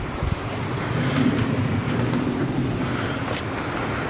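Wind rumbling steadily on the camera microphone, with a few faint scuffs.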